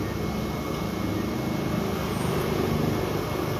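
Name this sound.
traffic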